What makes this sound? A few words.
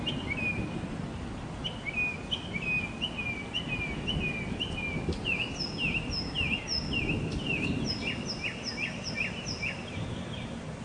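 birds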